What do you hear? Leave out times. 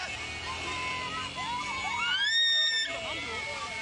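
A procession of motorcycles running.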